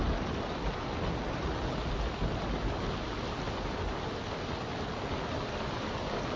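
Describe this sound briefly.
Thunderstorm at sea: a steady loud rush of rain and wind.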